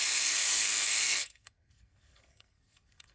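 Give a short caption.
Power ratchet running on an engine bolt, loud and even.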